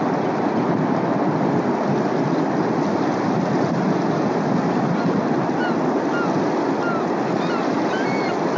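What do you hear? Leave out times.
Steady noise of surf and wind on the beach.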